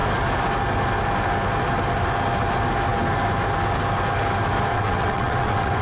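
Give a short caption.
Electric train running steadily through a railway tunnel: an even rumble of wheels on rail with a steady whine over it, the noise closed in by the tunnel.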